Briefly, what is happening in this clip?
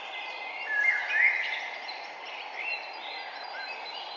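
Songbirds singing in a forest.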